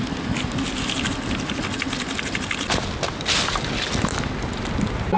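Seasoning shaker rattling over a steel pot of clams, with quick light clicks. Near the end a metal lid clanks down onto the pot and rings briefly.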